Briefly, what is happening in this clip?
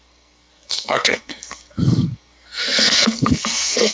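A man's voice close to the microphone.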